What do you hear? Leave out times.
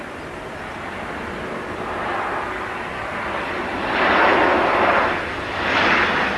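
Boeing 737-700 airliner's CFM56-7B turbofan engines on landing approach.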